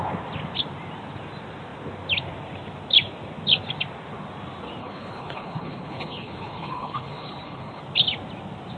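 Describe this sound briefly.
Small songbirds chirping and trilling: many short, sharp high calls in quick succession, with a few downward-sliding notes.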